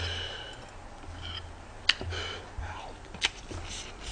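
Eating sounds: soft chewing of food, with a couple of sharp clicks from metal chopsticks.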